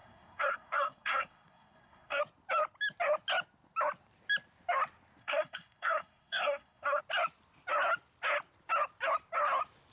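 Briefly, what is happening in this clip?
Beagles barking on a scent trail.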